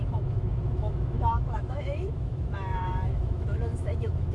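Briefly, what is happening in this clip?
A woman talking inside a Renault car's cabin over the steady low road and tyre rumble of motorway driving at about 100 km/h.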